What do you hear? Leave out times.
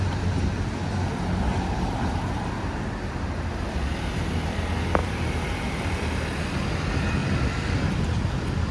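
City street traffic noise: a steady hum of vehicle engines and road noise.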